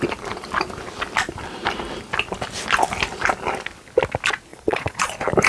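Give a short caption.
Close-miked chewing of pork intestines (gopchang) in a spicy sauce: many quick, wet mouth clicks and smacks.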